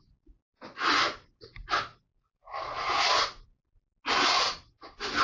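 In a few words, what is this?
trowel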